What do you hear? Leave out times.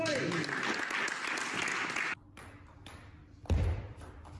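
Table tennis rallies: the ball clicking back and forth off the bats and the table in quick exchanges, with voices in the hall.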